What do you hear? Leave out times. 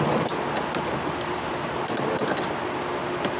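Hand socket ratchet clicking in short, irregular bursts as a bolt is tightened down, with the tool rattling against metal in between.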